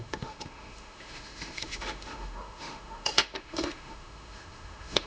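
Knife clicking and knocking against a wooden cutting board while a grilled steak is sliced: a few light taps, a louder clatter a little past halfway, and one more sharp knock near the end.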